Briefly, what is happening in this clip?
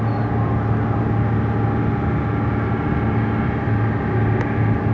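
Steady engine drone: a strong low hum with several steady higher tones over a rushing wash, unchanging throughout.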